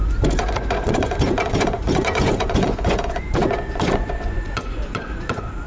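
Wooden pestle pounding garlic in a terracotta mortar: a quick run of knocks, about three to four a second, starting about half a second in.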